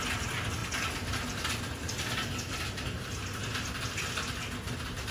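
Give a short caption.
Hail pelting down in a thunderstorm.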